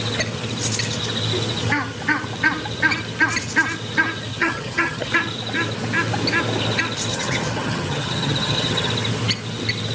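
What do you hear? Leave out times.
Insects trilling steadily in the background.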